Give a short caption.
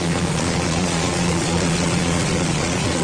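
Small-block Chevrolet 427 V8 race engine idling steadily on an engine dyno, its pitch holding even with no revving.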